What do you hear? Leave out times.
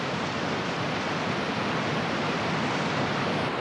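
Overlander Falls on the Fraser River.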